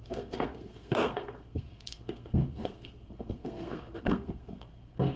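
Trading cards and a lidded deck box being handled: a handful of separate taps and knocks as the cards go in, the lid is shut and the box is set on the table, the loudest knock near the end.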